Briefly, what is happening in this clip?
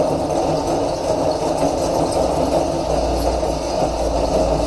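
Electric drift trike's motor and wheel spinning a PVC sleeve at a steady speed, with a hand-held edge tool held against the spinning rim, shaving the plastic edge round.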